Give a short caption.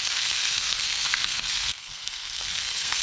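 Meat sizzling loudly in a pan over a wood fire, with flames flaring around the pan.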